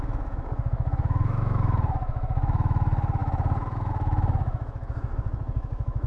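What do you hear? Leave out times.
Single-cylinder engine of a Yamaha MT-15 motorcycle running at low speed while ridden over a rough, broken track, with the engine note rising and falling as the throttle changes.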